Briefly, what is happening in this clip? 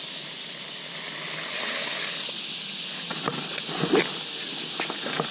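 Steady rush of a shallow, fast-running river current.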